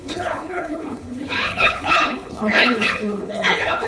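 Children's voices talking and calling out, in several short phrases with rising and falling pitch.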